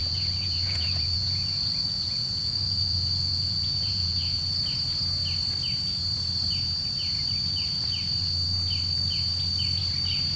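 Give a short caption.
Insects keeping up a steady high-pitched drone, with a low hum underneath.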